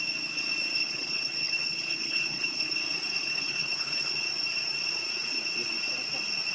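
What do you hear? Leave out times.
A steady high-pitched whine holding one pitch without a break, over a faint hiss, with a few faint clicks.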